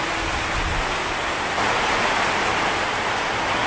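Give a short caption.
Heavy rain pouring steadily on the corrugated metal roof and walls of an open-sided stall, an even hiss throughout.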